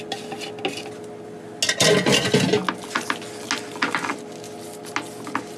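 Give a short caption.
Scattered clinks and knocks of a bowl and a metal pot as seasoned meat pieces are moved by hand into the pot.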